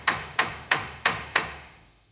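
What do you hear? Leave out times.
Air impact wrench on a Range Rover Classic's front hub bolts, fired in four short bursts, each winding down in pitch afterwards.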